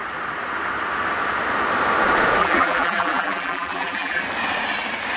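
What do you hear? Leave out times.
Electric-hauled trains passing close by on electrified track, wheels clattering over the rail joints, with a steady whine over the running noise. Three separate passes cut together: a passenger train.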